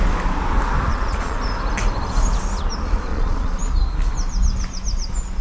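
Small birds chirping, with a quick run of about seven high notes about four and a half seconds in, over a steady low rumble and a few soft clicks.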